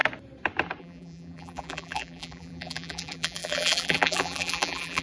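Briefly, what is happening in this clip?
A few sharp clinks and knocks of tea jars and a long bar spoon being handled and stirred.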